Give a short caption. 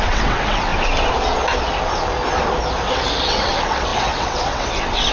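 Hands working dry, crumbly soil, planting seedlings.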